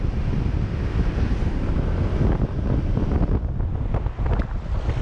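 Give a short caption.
Wind buffeting the microphone of a Kymco Xciting 250i maxi-scooter riding at speed: a loud, steady rush.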